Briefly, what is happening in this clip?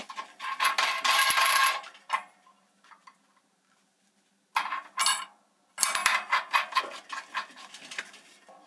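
Tongue-and-groove pliers working the brass union nut on a copper water-heater pipe.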